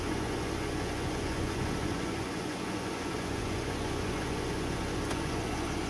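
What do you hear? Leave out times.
Steady hum and hiss of the BMW E46 running, heard from inside the cabin, with no sudden sounds.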